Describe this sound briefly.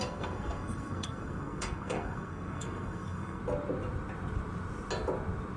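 Steel open-end spanners clicking and clinking against a lock nut and its adjustable bolt as the nut is tightened.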